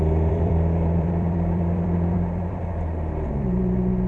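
Car engine and road noise heard inside the cabin while driving: a steady low drone whose pitch steps up about three and a half seconds in, as the engine speed rises.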